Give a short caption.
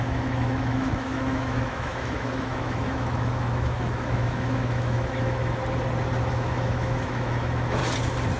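Engine running steadily at idle: a low, even hum with a faint higher tone over it.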